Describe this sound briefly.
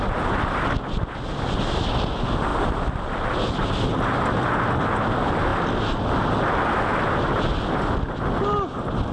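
Wind buffeting the microphone over the roar of the Lightning Rod wooden roller coaster train running at speed along its track, loud and continuous with constant clattering.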